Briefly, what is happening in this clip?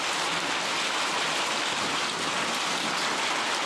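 Small hailstones and rain pelting clay roof tiles in a dense, steady clatter of countless tiny impacts.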